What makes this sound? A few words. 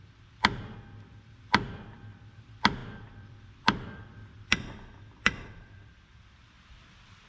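hammer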